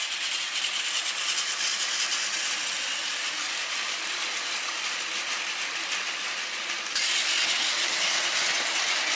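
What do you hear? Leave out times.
Battery-powered Plarail toy train running on plastic track: its small motor and gearbox whirring, with the wheels rattling over the rails.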